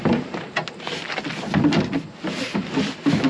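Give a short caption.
A kayak being manhandled onto a van's roof rack: repeated irregular knocks and thumps of the hull against the rack and the kayak beside it.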